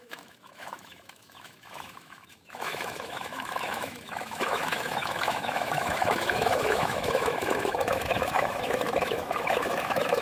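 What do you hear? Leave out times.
A few short knocks of a metal digging bar in wet mud.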